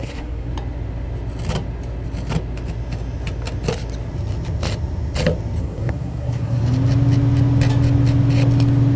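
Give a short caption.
Hand carving tool paring thin shavings from a walnut spoon handle: a long run of sharp, irregular cutting snicks and scrapes.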